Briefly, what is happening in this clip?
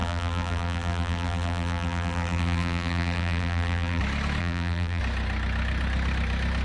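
Quad bike (ATV) engine running steadily as it is ridden.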